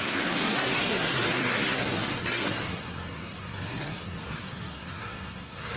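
Monster truck engine running hard under full throttle, then easing off about two and a half seconds in and running on more quietly.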